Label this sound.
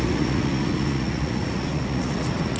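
engine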